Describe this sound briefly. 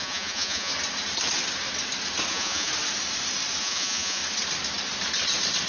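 Automated production-line machinery running.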